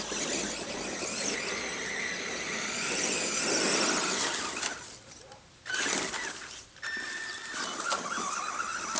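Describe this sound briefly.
Electric drive of a Traxxas E-Revo RC truck whining, its pitch rising and falling with the throttle through several bursts, cutting out briefly a few times.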